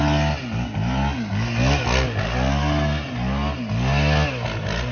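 Yamaha Raptor 700 quad's single-cylinder engine revving up and falling back over and over, roughly once a second, as the quad spins circles in sand.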